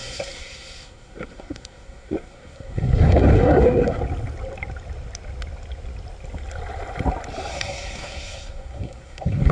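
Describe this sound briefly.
Scuba diver breathing through a regulator underwater: a soft hiss of inhalation.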